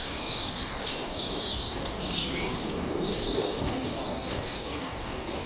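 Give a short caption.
Several small songbirds chirping and singing in overlapping bursts over a steady outdoor background hiss.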